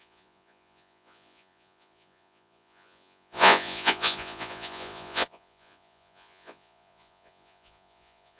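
Cordless drill driver running in one loud burst of about two seconds, backing screws out of cabinet door hinges, and cutting off abruptly. Faint clicks and knocks from the work come before and after it.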